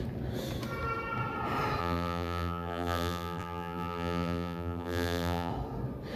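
A shaken person breathing hard, with heavy breaths about every two and a half seconds and a brief high whine in the first half.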